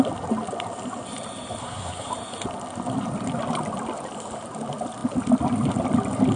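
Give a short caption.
Scuba regulator breathing heard underwater.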